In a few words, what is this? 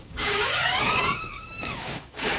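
squeak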